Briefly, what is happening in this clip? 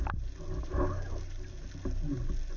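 Underwater sound picked up by a camera: a continuous low rumble of water moving around the housing, broken by scattered sharp clicks and short crackles.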